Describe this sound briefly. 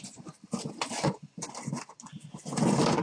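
A sealed cardboard shipping case being cut open and pulled off the boxes inside.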